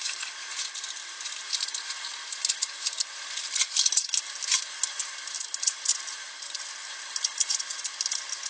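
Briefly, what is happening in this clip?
Quick, irregular clicking and clattering of plastic housing parts, screws and screwdrivers as a Hoover FloorMate SpinScrub hard-floor cleaner is pried and pulled apart.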